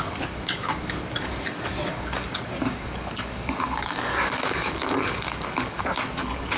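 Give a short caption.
Close-up eating sounds: chewing, with sharp cracks and crunches as the shell of a raw blue swimming crab is bitten open.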